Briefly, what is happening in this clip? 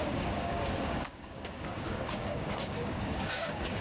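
Metre-gauge passenger coach running along the line, heard through an open window: steady rumble and wind with the wheels clacking over the rail joints.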